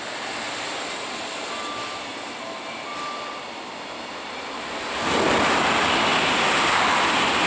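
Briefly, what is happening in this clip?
A short freight train of container wagons runs through a station.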